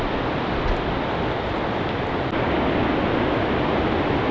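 A steady, even rushing noise with no breaks or changes.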